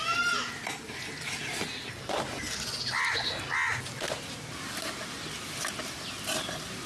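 Sharp clicks and snaps scattered through, from sheep meat and bone being cut on a bonti, a curved blade fixed upright on a foot-held base. A bird gives a short chirping call about half a second in, and a crow caws twice, about half a second apart, near the middle.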